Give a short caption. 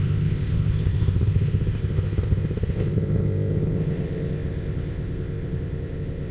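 BMW F900R's parallel-twin engine running on the move, its note rising and falling with the throttle and gear changes.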